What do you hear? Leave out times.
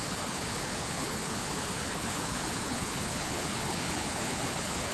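Rushing water of a rain-swollen mountain stream pouring in cascades over granite boulders: a steady, loud rush.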